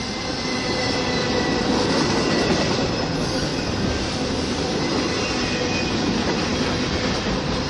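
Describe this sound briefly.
Intermodal freight train cars rolling past: a steady rumble of steel wheels on rail, with thin, steady squealing tones from the wheels. A few sharp clanks stand out.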